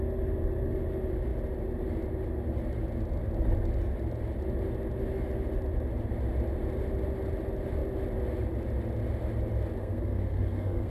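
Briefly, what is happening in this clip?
A car driving slowly through city traffic, heard from a camera mounted on its hood: a steady low rumble of engine, road and air.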